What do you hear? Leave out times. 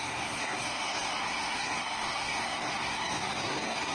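Hand-held hair dryer blowing, a steady rush of air with a faint motor whine.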